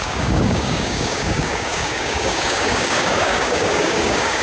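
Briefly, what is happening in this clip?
Small waves washing and foaming over shoreline rocks in shallow water.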